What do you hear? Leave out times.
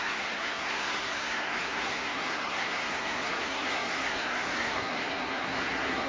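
Jet engines of a ten-ship formation of Frecce Tricolori Aermacchi MB-339 jet trainers flying past.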